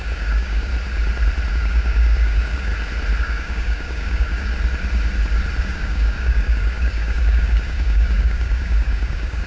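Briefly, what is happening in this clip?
Wind buffeting the microphone of a camera riding along a road: a constant gusty low rumble, with a faint steady whine underneath.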